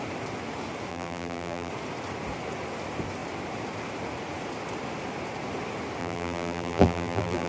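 Heavy rain falling steadily on foliage and wet ground, an even hiss. About six and a half seconds in, one sharp knock followed by a few softer ones within a second.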